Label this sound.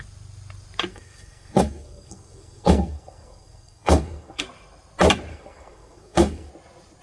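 hammering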